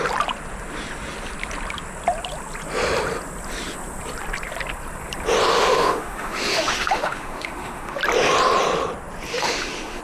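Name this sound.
paddling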